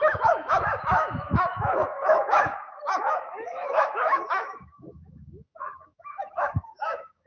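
Sled dogs barking and yipping excitedly in a dense chorus that thins to scattered single barks about halfway through. This is the dogs' clamour while they are being hooked up for a run.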